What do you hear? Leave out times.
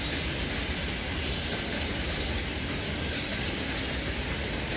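Freight train of open gondola wagons rolling steadily past, steel wheels clicking over the rail joints.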